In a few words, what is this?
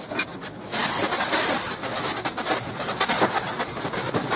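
foil sheet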